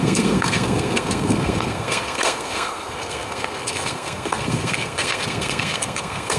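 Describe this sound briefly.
Tennis ball being struck by rackets and bouncing on a clay court.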